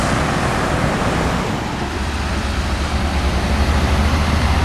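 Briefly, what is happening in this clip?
Road traffic passing.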